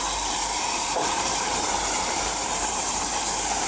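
A storm match burning submerged in a glass of liquid nitrogen: a steady loud hiss as the match flares and the nitrogen boils off around it. One brief click about a second in.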